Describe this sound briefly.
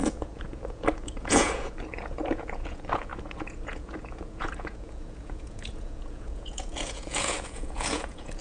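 Close-miked eating: crisp crunching bites into deep-fried battered food, mixed with wet chewing and slurping of sauce-coated rice cakes and chewy glass noodles.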